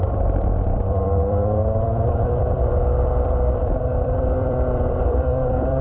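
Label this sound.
kart engine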